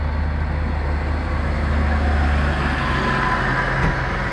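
A pulling tractor's six-cylinder diesel engine running steadily at idle, a low even rumble, with a faint whine coming in about three seconds in.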